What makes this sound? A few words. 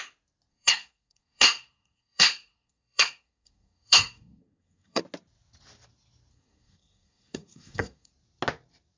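masking tape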